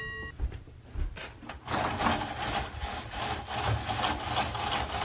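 Window shade being hauled up by its cord: a rapid rasping, rubbing rattle for about four seconds, starting about two seconds in.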